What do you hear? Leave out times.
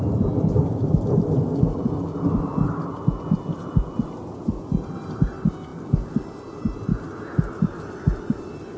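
Dramatic sound-designed soundtrack.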